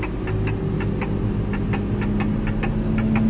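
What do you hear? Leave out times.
Oxbo 2485 harvester's engine being throttled up from idle towards about 1200 rpm, its pitch rising slowly and getting louder.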